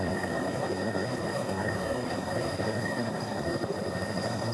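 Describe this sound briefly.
Bell 206 JetRanger helicopter's Allison 250 turboshaft engine and rotor running, heard inside the cabin: several steady high whines over a dense, even rumble.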